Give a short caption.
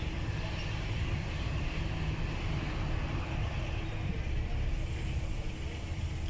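Truck engine running steadily as it drives in slow traffic.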